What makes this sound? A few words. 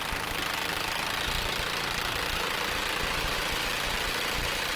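impact wrench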